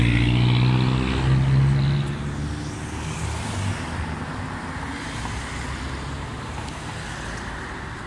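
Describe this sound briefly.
Road traffic.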